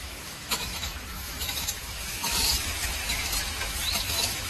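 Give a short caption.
A small hand tool digging and scraping in garden soil while planting, heard as light scattered clicks and scrapes, with short rising bird chirps now and then.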